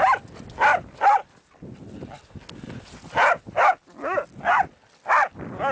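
A dog barking excitedly in short, sharp barks, about nine in all, the busiest run coming in the second half, with wind buffeting the microphone between barks.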